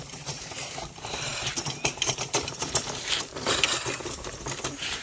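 Dry hay and straw rustling and crackling as it is walked through and carted, a dense run of small clicks.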